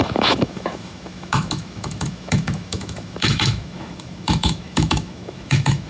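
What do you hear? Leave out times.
Typing on a 2007 Apple aluminum keyboard (A1243) with low-profile scissor-switch keys: quick clicks in short irregular bursts with brief pauses, a few strokes louder than the rest.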